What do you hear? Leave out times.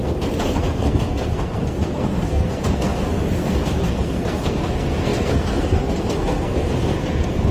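New York City 2 train subway car running on elevated track, heard from inside the car: a steady rumble of wheels on rail with a clickety-clack of rail joints.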